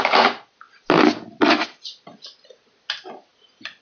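Hard plastic toy parts being handled: clatter at the start, a sharp thunk about a second in and a smaller one just after, then light scattered clicks as the black cannon is brought to the Transformers Siege Megatron figure.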